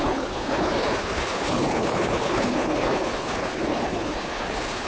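Water rushing and splashing along the hulls of a Tornado racing catamaran under sail, with wind on the microphone; it swells a little in the middle, with one sharper splash about two and a half seconds in.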